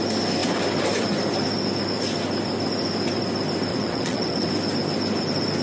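Steady background noise: a thin high-pitched whine over a low hum, with a few faint clicks near the start and end.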